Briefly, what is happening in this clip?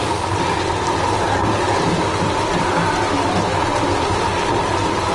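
Vegetables frying in an aluminium pressure cooker over a gas burner: a steady low sizzle.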